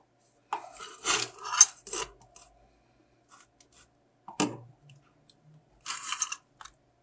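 Printed paper sheet being handled on a tabletop: short rustling, scraping rubs about a second in and again near six seconds, with a single sharp knock in between.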